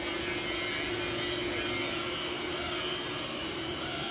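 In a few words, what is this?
machinery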